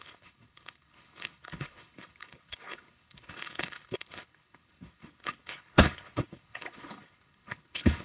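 Partly filled plastic water bottle being flipped and landing on carpet: soft thuds, the two loudest in the second half, with quieter knocks and handling noise between.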